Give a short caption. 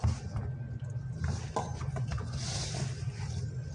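Hand mixing flour and milk into a dough in a stainless steel bowl: soft rubbing with a few light knocks against the bowl.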